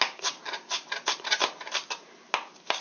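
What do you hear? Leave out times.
Chef's knife mincing green onion on a plastic cutting board.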